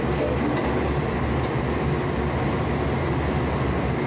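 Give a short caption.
Steady low machine hum, with a few soft clicks and rustles from food and flatbread being handled and torn.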